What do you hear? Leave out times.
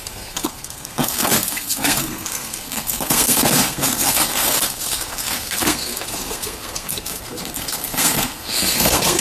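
Cardboard box and packing tape being cut and torn open by hand: irregular rips, scrapes and rustling of cardboard, with a few sharper, louder tears.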